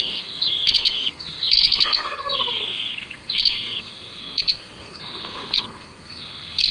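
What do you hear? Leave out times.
Green bee-eaters calling: short, sharp, high chirps, some in quick trilling runs.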